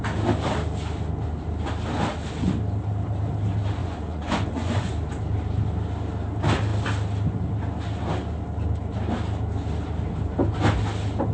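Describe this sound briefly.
Steady low hum of a fishing boat's engine running.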